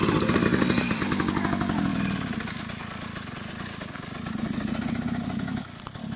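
Yamaha dirt bike engine with its revs falling after a tyre burnout, then running on as the bike rides away, growing steadily fainter.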